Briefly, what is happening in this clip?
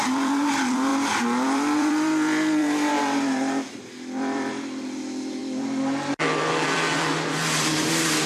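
Rally cars run one after another through a tight bend, their engines revving hard: the engine note steps between gears, dips under braking and climbs again as each car accelerates away. The sound breaks off with sudden cuts several times as one car gives way to the next.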